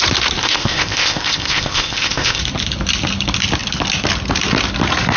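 Irregular clicks and knocks, dense at first and then sparser, with a few sharper knocks near the end: handling noise from a camera being moved, then a runner's footsteps on a paved sidewalk.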